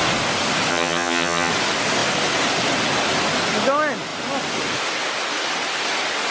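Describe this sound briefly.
A waterfall pouring steadily over rockwork, a loud, even rush of falling water.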